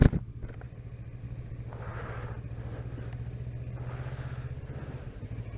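Kawasaki Versys 650 parallel-twin engine running steadily while riding on a snowy road. There is a sharp knock about a third of half a second in, and swells of hiss about one and a half and three and a half seconds in.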